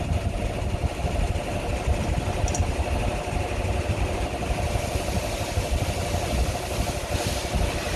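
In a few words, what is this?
engine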